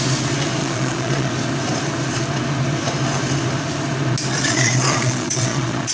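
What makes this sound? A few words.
sizzling gravy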